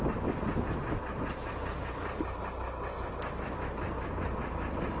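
Fishing boat's engine idling: a steady low hum under a haze of wind and water noise.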